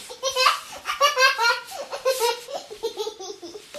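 A baby laughing in a string of quick, high-pitched bursts, each broken into rapid pulses; it starts abruptly.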